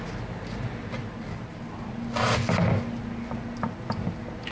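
A few soft knife cuts and knocks on a wooden cutting board as a red onion is sliced into rings, with one louder knock a little past halfway and faint small clicks after it.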